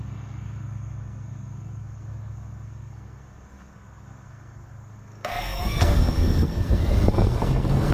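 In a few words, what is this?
drone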